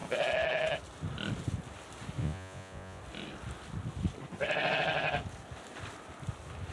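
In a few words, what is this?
sheep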